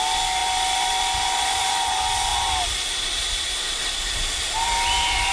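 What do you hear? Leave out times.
Steam locomotive whistle sounding a chord of several tones over a steady hiss of steam: two long blasts, each bending up slightly as it starts.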